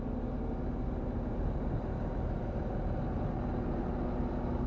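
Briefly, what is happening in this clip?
Caterpillar 966M wheel loader's diesel engine running steadily, close by, with a steady low hum.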